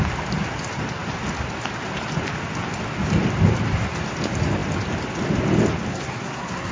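Steady rain falling on wet ground, with close droplets ticking and distant thunder rumbling low twice near the middle.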